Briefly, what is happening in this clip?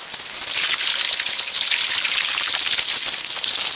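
Shallow river water splashing and sloshing around legs wading through it.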